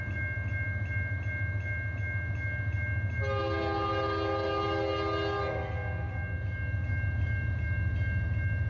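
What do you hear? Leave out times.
Approaching diesel locomotive of a coal train, its engine rumbling steadily and growing louder.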